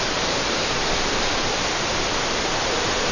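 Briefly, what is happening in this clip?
Steady rush of flowing water, an even noise with no break.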